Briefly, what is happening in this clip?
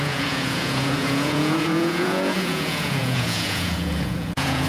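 A small roadster's engine is revved hard and eased off over and over.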